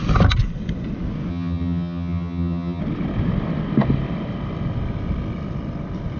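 A steady low machine drone, with a brief rustle of handling in the first second and a single sharp knock about four seconds in.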